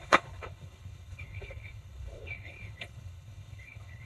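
Spin-on oil filter being threaded onto the engine by hand: one sharp click about a third of a second in, then a couple of fainter clicks, with several faint high wavering chirps.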